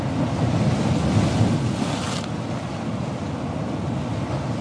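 Ocean surf: a continuous rush of breaking waves that swells to a peak about a second in, with a brief hiss of spray about two seconds in.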